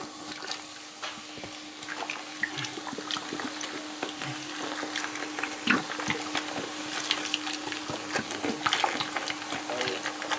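Cola pouring from a plastic bottle into a ceramic sink basin, splashing steadily and fizzing as it foams around the drain, with a constant crackle of many tiny bursting bubbles.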